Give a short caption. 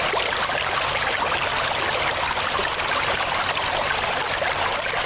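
Steady, unchanging hissing rush of noise, even in level, with no deep rumble beneath it: a masking ambience track of the kind laid over subliminal recordings.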